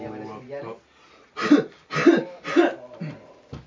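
A man holds a steady sung note that breaks off about a second in, then coughs three times in quick succession, loud and harsh, with a smaller cough after.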